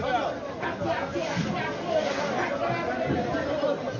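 Several people talking at once in a close crowd, voices overlapping steadily throughout.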